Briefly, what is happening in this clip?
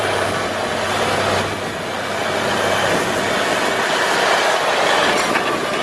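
The Cummins 855 cubic inch (14-litre) six-cylinder diesel of a New Holland Versatile 9684 four-wheel-drive tractor running steadily under load while pulling a five-shank ripper.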